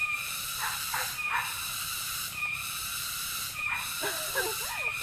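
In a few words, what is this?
insects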